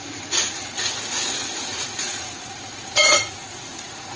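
Metal tongs stirring and scraping garlic-fried greens in a stainless steel pan over a faint sizzle, with a few short clicks, then a brief ringing clink about three seconds in as metal strikes the pan or a bowl.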